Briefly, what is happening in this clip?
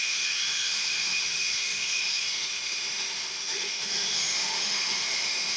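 Bosch GWS 8-100 CE angle grinder fitted with a 7-inch circular saw blade, running steadily with a high whine on its low speed setting.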